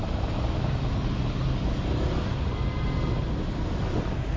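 Motorcycle running at low speed through traffic: a steady engine and road noise, heaviest in the low end, with wind rumble on the microphone.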